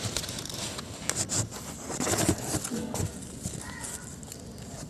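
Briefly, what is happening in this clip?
Rustling, scraping and clicking as newborn kittens and their mother cat shift about in a cardboard box.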